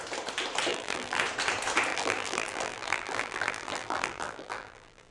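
Audience applause that starts suddenly, carries on densely for about five seconds, then dies away.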